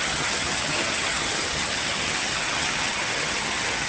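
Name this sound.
rain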